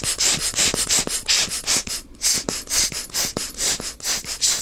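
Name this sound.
air blower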